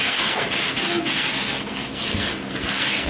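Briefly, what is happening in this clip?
Irregular rustling and rubbing noise, like a handheld phone being handled against its microphone.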